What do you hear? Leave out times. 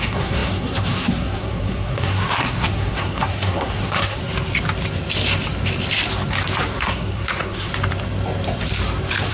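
Pages of a CD's printed lyric booklet being turned and handled: a string of soft, short paper rustles and flicks.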